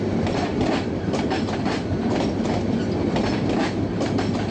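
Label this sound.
passenger train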